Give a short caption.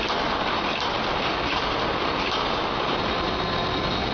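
3-ton electro-hydraulic open die forging hammer striking a red-hot steel bar.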